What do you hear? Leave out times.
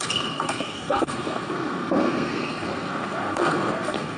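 Table tennis rallies.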